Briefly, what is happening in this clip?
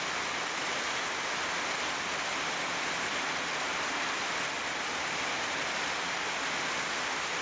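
Heavy rain pouring steadily on tree leaves, an even unbroken hiss with no thunder.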